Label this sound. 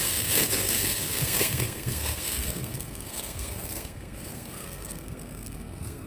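plastic bag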